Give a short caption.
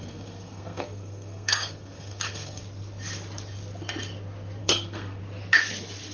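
Steel spoon scraping and tapping a small non-stick pan over a steel mixer-grinder jar to knock fried onions into it.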